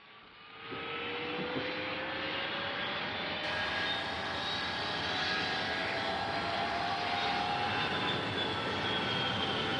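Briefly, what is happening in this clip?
Jet airliner's engines spooling up.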